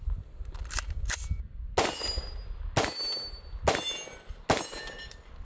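CMMG Banshee AR pistol in 4.6x30mm, fitted with a muzzle brake, fired four times at a slow, deliberate pace, about a shot a second, while sighting in. Each shot is a sharp bang that rings out afterwards. A few lighter clicks come before the first shot.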